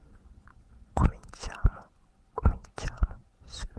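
Hands cupped over a Blue Yeti microphone's grille, rubbing and pressing on it close to the capsule. A run of short, loud rustling swishes starts about half a second in.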